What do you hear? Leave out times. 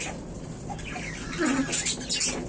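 Budgerigars chirping and chattering.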